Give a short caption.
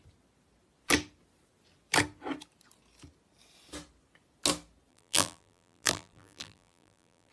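Hands kneading and stretching slime, making sticky crackles and snaps.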